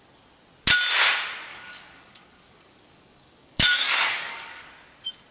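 Two .22 rifle shots from a Henry Frontier Long Barrel lever-action about three seconds apart, each hitting the steel target, which clangs and rings out for about a second. A few light clicks come between and after the shots.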